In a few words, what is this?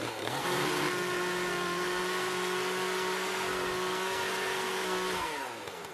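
chainsaw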